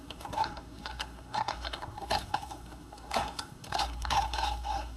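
Irregular clicks, taps and cloth rustling as a mini sewing machine is handled and the freshly stitched fabric is drawn out from under its presser foot.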